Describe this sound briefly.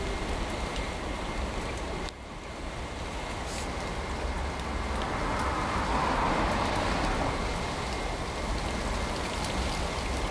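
Steady rain hiss with a low rumble underneath.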